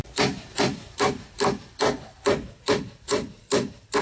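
Hammer driving a nail into a wooden board: nine even blows starting a moment in, about two and a half a second, each with a short metallic ring.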